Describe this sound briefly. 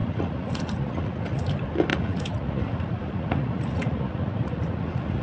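Close-up chewing of food: soft wet mouth sounds with scattered sharp clicks and smacks, a few standing out, over a steady low background noise.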